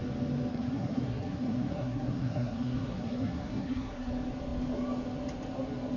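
Tram running: a steady electric hum over rolling noise, with a sharp knock near the end.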